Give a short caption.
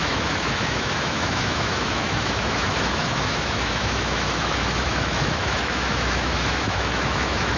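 Car moving along a flooded road, its tyres sending up a steady loud rush of water.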